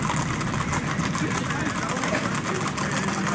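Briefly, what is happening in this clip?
Many horses' shod hooves clattering on a paved road in a rapid, continuous patter, over a steady low engine hum.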